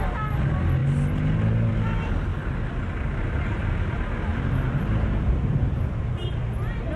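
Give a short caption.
Busy city street traffic: the engines of cars, jeepneys and motorcycles running steadily, with passersby talking.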